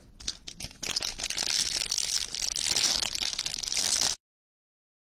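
A few light clicks of cards being handled, then, about a second in, the foil wrapper of a 2021 Topps Series 1 jumbo pack being torn open and crinkled for about three seconds. The sound cuts off suddenly into dead silence.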